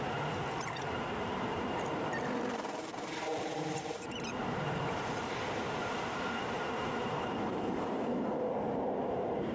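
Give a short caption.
Automatic drive-through car wash heard from inside the car: a steady rush of water spray and spinning wash brushes sweeping over the windshield and body, with thin high tones running over the noise.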